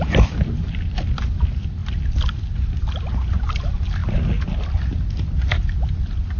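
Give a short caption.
Water lapping against the hull of a small wooden outrigger boat at sea, with wind rumbling on the microphone and scattered light knocks and ticks.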